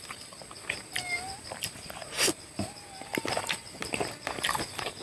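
Close-up chewing and lip-smacking as soft boiled chicken leg meat is bitten and eaten: a string of irregular wet clicks and smacks.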